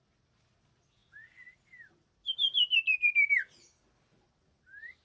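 Common iora (cipoh) singing: a couple of soft short whistles, then a loud rapid run of about ten notes stepping down in pitch over about a second, and one soft rising whistle near the end.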